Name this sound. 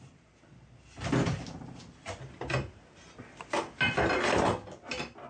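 electric drill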